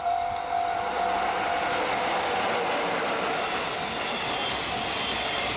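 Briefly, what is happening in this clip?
Level-crossing alarm bell ringing in a steady pulse while an EF66 electric locomotive and a long container freight train pass at speed, the wagons rumbling and clacking over the rail joints.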